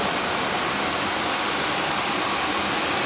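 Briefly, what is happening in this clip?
Engineered Air Systems HDU-36E 120,000 BTU diesel-fired military space heater running: a steady rush of air from its blower.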